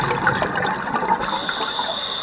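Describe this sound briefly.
Scuba diver breathing through a regulator, heard underwater.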